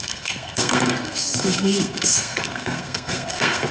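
Paper envelopes and a pen handled on a tabletop: paper rustling with a run of sharp clicks and taps, the loudest about a second in and again near the end.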